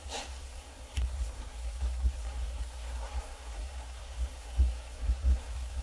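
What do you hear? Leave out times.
Wind buffeting the microphone as a low, uneven rumble.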